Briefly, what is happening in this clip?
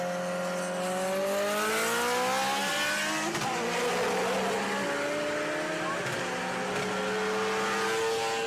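Turbocharged Honda K20 engine at wide-open throttle in a roll race, its pitch climbing through the revs and dropping sharply at each upshift.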